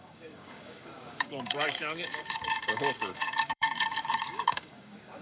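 Dice rattling as they are shaken in a dice cup, over the chatter of voices in a large, busy hall.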